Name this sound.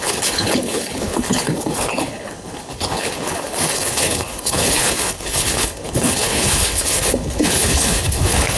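plastic bag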